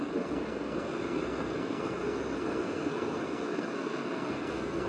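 Handheld gas torch flame burning with a steady rushing hiss as it heats the hot end of a Hofler thermoacoustic tube's plate stack.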